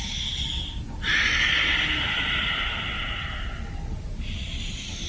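A man breathing slowly and deeply during a yoga stretch: three long, hissy breaths, one after another, over a low steady room hum.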